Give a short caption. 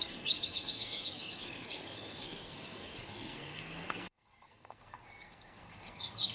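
Several songbirds singing and chirping.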